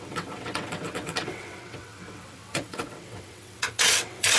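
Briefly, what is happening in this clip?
Light, irregular metallic clicks and scrapes of a pick and tension wrench working the pins of a brass Securit euro cylinder lock with standard pins, no security pins.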